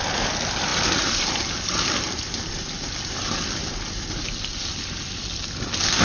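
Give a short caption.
Water spraying from a garden hose onto cabbage leaves and soil.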